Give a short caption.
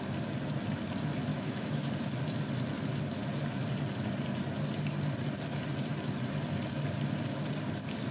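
Cornstarch-coated chicken pieces deep-frying in hot oil, a steady sizzle, over a steady low hum.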